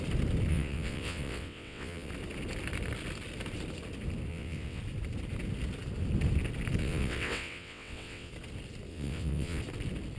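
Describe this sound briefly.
Wind buffeting a helmet-mounted camera's microphone and mountain bike tyres rolling fast over a loose dirt and root forest trail, with scattered knocks and rattles from the bike over bumps.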